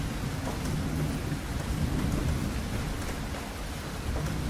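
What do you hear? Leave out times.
Steady rain falling, with occasional close drops ticking.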